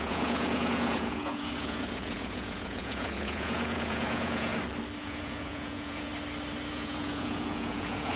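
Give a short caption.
A lifted Chevy truck's V8 engine idling.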